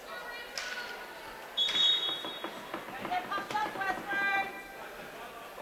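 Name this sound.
crowd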